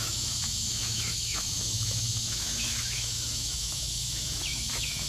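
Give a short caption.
Outdoor ambience dominated by a steady high-pitched insect drone, over a low steady hum, with a few faint chirps and light clicks.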